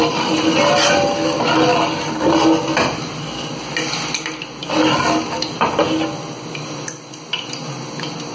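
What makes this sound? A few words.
spoon in pan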